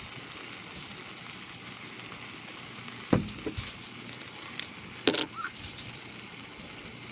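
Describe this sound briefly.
Hands preparing fish on a table.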